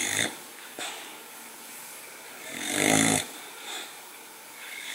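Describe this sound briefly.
Boxer puppy snoring in its sleep.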